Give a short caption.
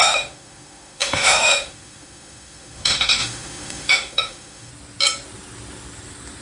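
Spoon scraping chopped vegetables off a plate into a frying pan.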